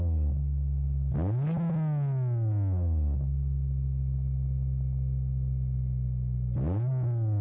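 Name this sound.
car exhaust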